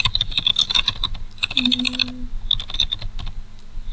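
Typing on a computer keyboard: a quick, irregular run of key clicks with a brief lull just after the middle.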